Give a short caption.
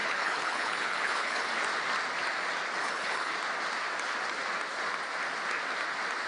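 Audience applauding steadily.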